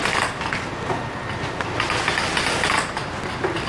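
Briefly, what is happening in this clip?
A long-handled paintbrush scrubbing paint onto a large shaped canvas: a dense, scratchy crackle of bristles dragging over the surface, with a few sharp knocks where the brush strikes the canvas.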